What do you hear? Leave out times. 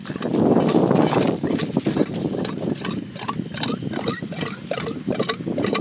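Cast-iron hand pump being worked, its handle and plunger rod clanking and knocking with the strokes.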